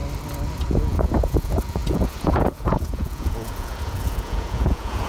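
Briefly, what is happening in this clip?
A bicycle ridden along a rough path: steady low rumble of wind on the microphone and tyres, with sharp knocks and rattles from the bike and its front basket.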